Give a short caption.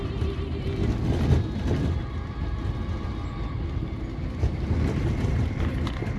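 Car driving over a rough, snow-covered road: steady engine and tyre rumble with knocks from bumps.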